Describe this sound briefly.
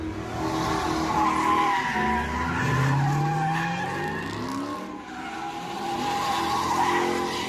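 Cars spinning donuts: a continuous wavering tyre screech, with the engines revving up and easing off again and again.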